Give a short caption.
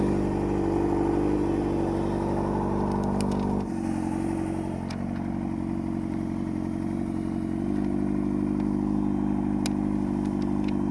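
2011 Kawasaki ZX-6R's inline-four engine idling steadily just after being started.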